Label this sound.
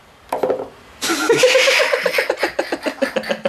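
laughter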